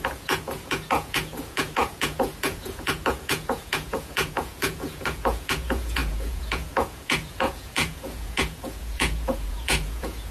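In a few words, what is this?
screwdriver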